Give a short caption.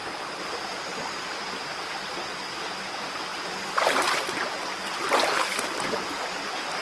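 Shallow mountain stream running over rocks, a steady rush of water.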